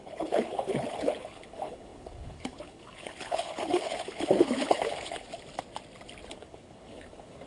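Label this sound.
fish splashing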